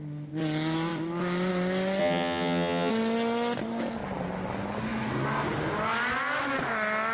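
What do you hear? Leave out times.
Rally car engine driven hard, its revs climbing and dropping over and over as it shifts through the gears.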